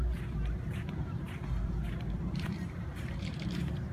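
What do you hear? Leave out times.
Wind gusting on the phone's microphone, with footsteps on wet sand and small waves lapping at the shoreline.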